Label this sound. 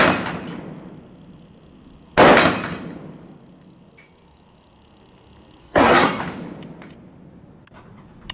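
rifle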